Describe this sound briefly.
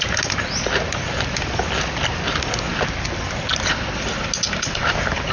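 Close-up eating sounds: lip smacking, chewing and sucking.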